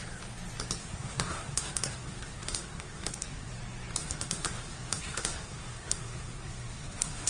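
Computer keyboard typing and clicking: irregular sharp taps, clustered at times, over a low steady hum.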